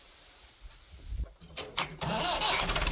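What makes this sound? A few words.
tractor engine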